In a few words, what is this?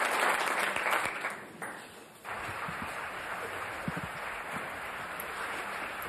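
audience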